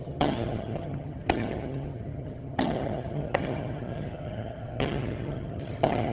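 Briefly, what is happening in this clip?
A padel rally: the ball is struck by paddles and bounces off the court and walls.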